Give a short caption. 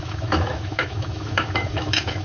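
Knife repeatedly clicking and scraping against the baking dish while cutting a baked potato, cheese and tomato casserole into portions.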